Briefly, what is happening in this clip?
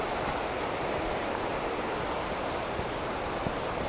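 Steady, even rushing of a creek's flowing water.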